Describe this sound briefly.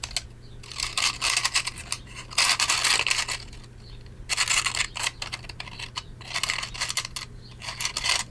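Wooden extra-long safety matches (Redheads) rattling and clattering against each other and the cardboard tray as fingers rummage through the open box.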